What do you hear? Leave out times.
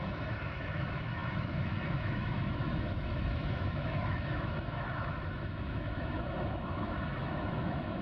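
Airbus A380's four Rolls-Royce Trent 900 turbofans running steadily as the airliner taxis and lines up for takeoff: a loud, even rush with a hum of several steady tones.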